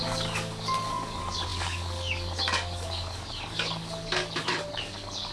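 Birds chirping: many short, falling cheeps in quick succession, over a low steady hum.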